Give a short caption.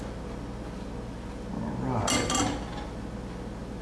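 A spoon tapping and knocking against a food processor bowl as drained canned corn is scraped into it: a quick run of light taps.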